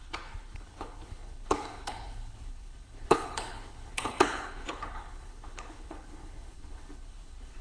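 Light clicks and taps of a hand tool and small metal parts while working on an e-bike's disc brake, with sharper knocks about one and a half, three and four seconds in.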